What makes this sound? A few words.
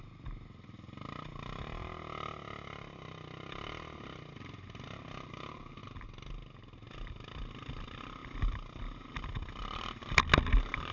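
ATV engine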